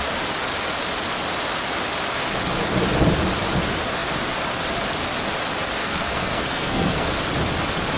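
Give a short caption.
Heavy rain falling steadily, a dense, even hiss.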